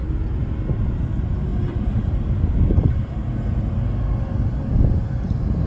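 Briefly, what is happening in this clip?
Low, steady rumble of construction machinery: a diesel excavator's engine running, with faint steady engine tones over it.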